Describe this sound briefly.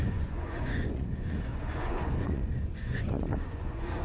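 Wind buffeting the microphone over the clatter of a Canyon Spectral 29 mountain bike riding fast down rough trail: tyres on dirt and rock, with many short knocks and rattles from the bike.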